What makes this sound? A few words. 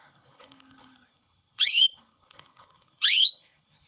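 canary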